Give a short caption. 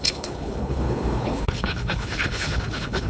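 Samoyed panting with its mouth open, with a few light clicks mixed in.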